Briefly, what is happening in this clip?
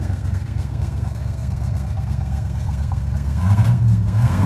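1967 Chevy C50 truck engine running at a fast idle, heard from inside the cab.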